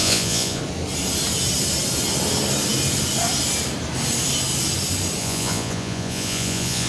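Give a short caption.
Watercolour brush stroking across textured watercolour paper, a soft hissing rub in several long strokes broken by short pauses as the brush is lifted.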